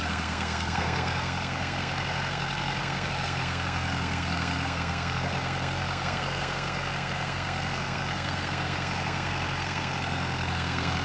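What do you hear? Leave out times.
Boom truck's engine running steadily while it powers the truck-mounted crane, its low hum shifting in pitch a few times as the boom works.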